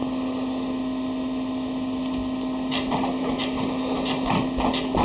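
Low steady hum at first, then from about three seconds in a wooden rocking chair rocking: a few creaks and knocks, the loudest near the end.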